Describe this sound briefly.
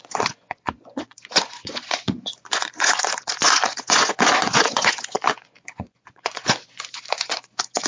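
Foil trading-card packs being torn open and crinkled by hand one after another.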